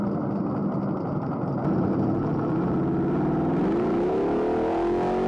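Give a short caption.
Small-block V8 Camaro drag car revving.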